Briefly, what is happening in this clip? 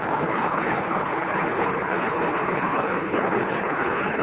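Jet engines of a Boeing 737-700 (CFM56-7B turbofans) running at idle as the aircraft taxis in to park. A steady rushing noise with a thin, constant high whine.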